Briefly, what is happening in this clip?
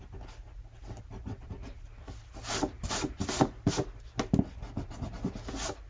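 Erasing pencil lines on drawing paper, heard first as soft, quick rubbing strokes.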